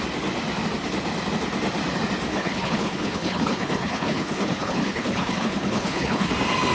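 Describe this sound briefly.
Taiwan Railway E1000-series push-pull Tze-Chiang express running through the station at speed.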